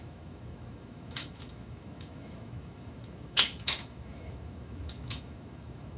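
Socket ratchet clicking in short pairs against near silence, worked on the rocker-arm adjusting nuts to take up the play while setting hydraulic lifters to zero valve lash.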